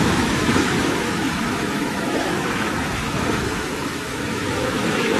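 Steady outdoor ambience of wind and the sea washing on the shore, a low even rush with no distinct events.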